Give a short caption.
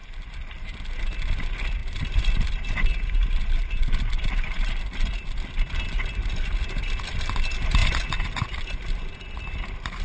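Mountain bike riding fast down a gravel singletrack: tyres crunching over loose stones and the bike rattling and knocking over bumps.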